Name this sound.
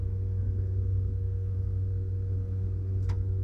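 hybrid car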